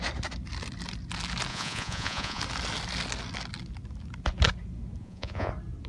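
Plastic wrapping on multi-roll toilet paper packs crinkling and rustling as the packs are handled and pushed about, with scattered knocks and one sharp thump just under four and a half seconds in, over a steady low hum.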